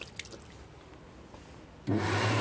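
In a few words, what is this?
hand dryer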